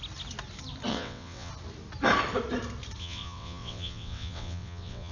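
Domestic ducklings peeping in short, high notes as they feed in a metal basin, with a brief louder scrabbling noise a little over one and a half seconds in.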